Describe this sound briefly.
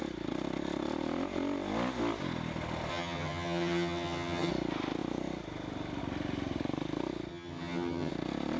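Husqvarna FE350's 350 cc single-cylinder four-stroke engine pulling the bike along a dirt trail.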